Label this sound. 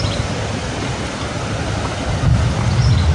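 outdoor ambience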